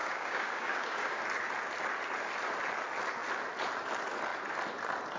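Wedding congregation applauding steadily, a dense patter of many hands clapping.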